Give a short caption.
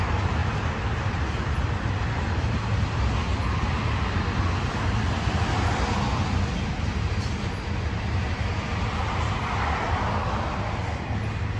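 Double-stack intermodal freight train's container well cars rolling past: a steady low rumble of wheels on the rails.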